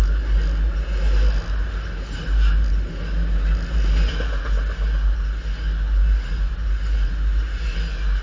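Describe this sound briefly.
Canadian National freight train of stacked intermodal containers rolling directly over a microphone lying between the rails: a loud, steady, deep rumble of steel wheels on the rails, with faint clicks and rattles over it.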